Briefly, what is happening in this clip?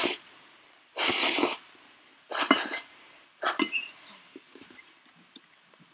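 A person slurping instant noodles off a fork.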